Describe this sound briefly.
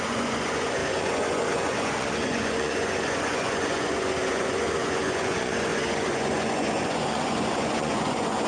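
Cessna 152's four-cylinder Lycoming O-235 engine and propeller running steadily, heard from inside the cockpit, with a constant rush of wind and airflow noise.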